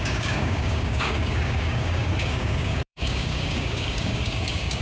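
Steady low rumble of street traffic and idling engines, with scattered sharp clicks and clinks of metal utensils and snail shells being handled. The sound cuts out for a moment about halfway through.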